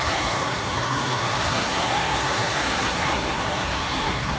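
An engine idling steadily, a constant low hum with no changes in speed.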